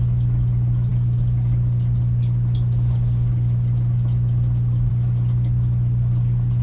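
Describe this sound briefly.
A steady low hum, with faint scratching of an alcohol marker's felt tip over paper as a rose is coloured and blended.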